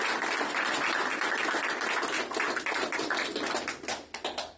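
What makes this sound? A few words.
applause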